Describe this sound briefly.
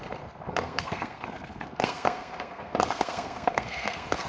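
Fireworks and firecrackers going off all over a city at once: a continuous barrage of bangs and crackling with no pause.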